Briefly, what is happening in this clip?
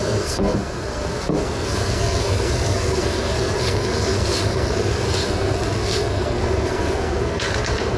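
A steady low rumbling hum.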